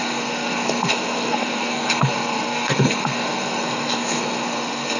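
A handful of scattered clicks of a computer mouse, the loudest about three seconds in, over a faint steady hum.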